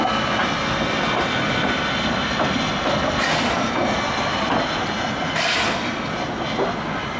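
Steam tank locomotive rolling slowly past with a steady hiss of steam, loud exhaust chuffs about every two seconds, and light clicks and knocks in between.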